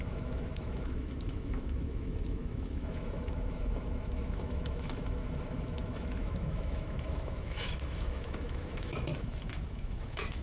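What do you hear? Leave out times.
Kitchen handling sounds over a steady crackling, sizzling background.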